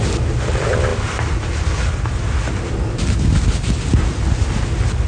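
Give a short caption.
Makeup kabuki brush bristles swept over the microphone, a steady swishing hiss with a few small clicks.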